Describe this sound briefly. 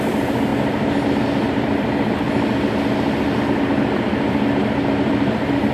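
Mercedes-Benz Citaro bus's rear-mounted OM 457 hLA straight-six diesel idling while the bus stands at a stop, a steady hum with a few tones.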